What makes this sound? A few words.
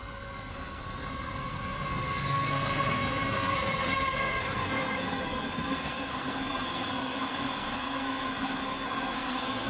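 freight train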